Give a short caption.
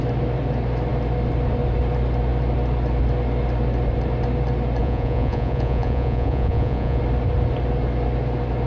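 A steady mechanical hum with two steady tones in it, broken now and then by short soft knocks and faint clicks.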